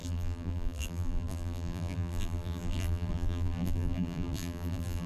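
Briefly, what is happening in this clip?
Close-up chewing and biting on saucy chicken wings: small wet clicks and smacks. A steady low rumble sits under them.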